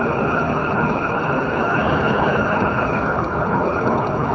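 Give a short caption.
Steady road and tyre noise from a 1992 BMW 320 (E36) driving at about 100 km/h on a snowy road, heard inside the car.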